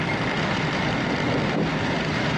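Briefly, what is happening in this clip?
Steady road traffic, with the engines of motorcycles and small vehicles under road and wind noise, broken by two very brief dropouts.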